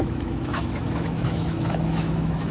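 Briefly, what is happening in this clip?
Two dogs licking and lapping food scraps off a wooden picnic table, with scattered short wet clicks of tongues on the boards, over a steady low hum.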